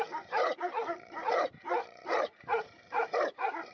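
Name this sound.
dog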